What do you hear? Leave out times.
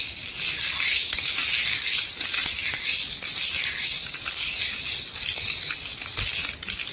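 Hands crushing two blue bowls filled with gold sequins and tinsel confetti.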